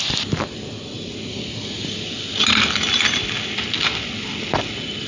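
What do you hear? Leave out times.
Hot oil sizzling as fried, crumb-coated chicken pieces are lifted out with a metal slotted spoon, with a few clinks of the spoon against the wok.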